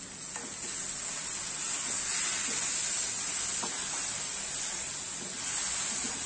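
Pan of grated coconut cooking on the gas flame, sizzling steadily as crushed jaggery is stirred in with a wooden spatula, the sizzle growing louder over the first couple of seconds. A few faint scrapes of the spatula in the nonstick pan.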